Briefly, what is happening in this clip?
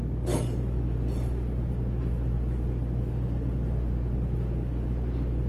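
Steady low hum of room and equipment noise.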